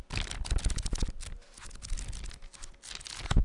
Sound effects > Other
Flipping through a book
Flipping through pages of a book fast.